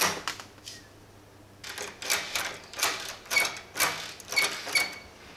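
A stainless-steel door knob lockset is jiggled and twisted, giving sharp metallic clicks and rattles, several with a brief ring. There is one click at the start, a few more in the first second, then about two a second from two seconds in. The lock is stuck in the locked position, so the knob will not turn to draw the latch.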